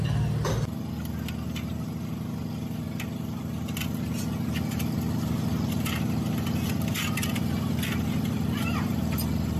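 A steady engine drone of a motor idling, with scattered short clinks and sloshes as a gearbox gear is washed by hand in a basin of cleaning fluid.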